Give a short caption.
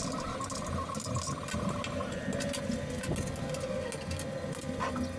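Scattered light clicks and taps of small metal parts and a small tin being handled on a hard tabletop, including a screwdriver prying at the tin's lid, over a faint steady hum.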